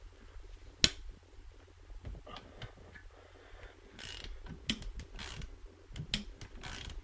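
Half-inch-drive ratchet wrench on a socket undoing a stubborn crankcase bolt: one sharp click about half a second in, then the pawl rasping in short runs each time the handle is swung back. The bolt's threads are flaking metal, which the owner takes as a sign that something is not right with them.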